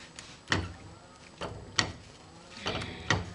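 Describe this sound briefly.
Metal spatula slapping down on an oat pancake in a nonstick frying pan, pressing it flat: three or four sharp taps.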